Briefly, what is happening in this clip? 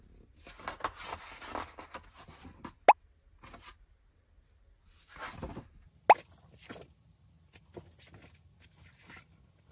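Pages of a large photo book being turned by hand.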